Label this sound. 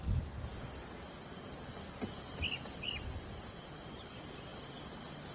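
insects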